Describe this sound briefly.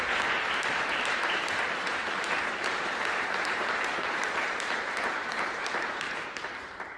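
Audience applauding, many hands clapping steadily.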